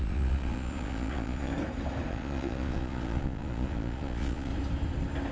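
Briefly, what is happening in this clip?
Heavy diesel engines of a Doosan DX300LCA hydraulic excavator and Hino dump trucks running steadily.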